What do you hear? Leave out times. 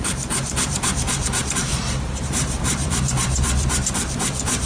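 Ink pen scratching on paper in a rapid series of short hatching strokes, cross-hatching lines one after another.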